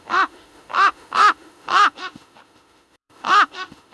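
Crow cawing: a run of short harsh caws in the first two seconds, a pause, then two more near the end before it cuts off abruptly.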